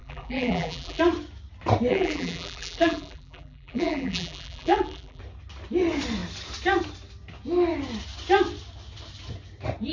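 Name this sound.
dog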